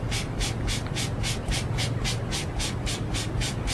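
Ink-blending tool with a foam pad rubbed in quick circles over cardstock, a soft, even scuffing at about four strokes a second as ink is blended on.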